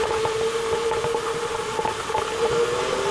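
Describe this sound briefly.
Motorcycle engine running steadily while riding.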